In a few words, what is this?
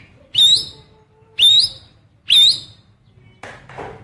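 songbird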